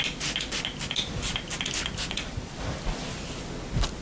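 Fingers rubbing and combing through hair, a quick irregular run of dry crackles and rustles that dies away after about two and a half seconds.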